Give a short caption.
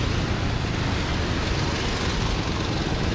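Motorbike taxi's engine running while riding through city traffic, heard from the pillion seat, with steady road and traffic noise around it.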